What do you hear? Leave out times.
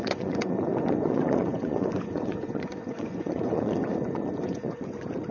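Sea water sloshing and lapping against a fishing kayak's hull, swelling and fading, with a faint steady hum underneath and scattered short clicks and knocks from handling gear and the fish.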